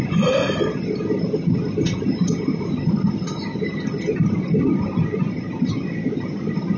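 Jet airliner cabin noise during the descent: a low, uneven rumble of engines and airflow, with a few light clicks.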